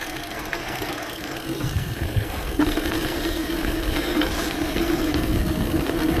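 Scott Genius full-suspension mountain bike rolling down a dirt singletrack: tyre and trail noise with scattered light rattling clicks, and a steady hum that sets in about three seconds in.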